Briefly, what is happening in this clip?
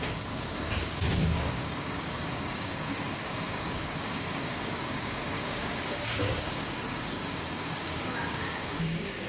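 Steady hiss throughout, with a few short knocks and clatters.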